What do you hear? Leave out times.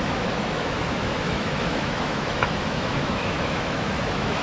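Steady noise of a river flowing.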